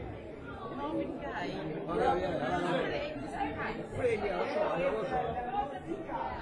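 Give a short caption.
Overlapping voices: several people chattering at once, with no single clear speaker.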